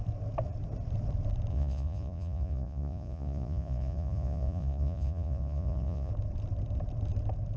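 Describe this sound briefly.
Bicycle riding over cobblestones, heard through a bike-mounted camera: a loud, dense, steady rumble of the camera and bike shaking on the pavé, with frequent sharp knocks from the jolts.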